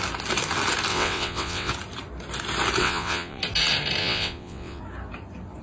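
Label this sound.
paper bag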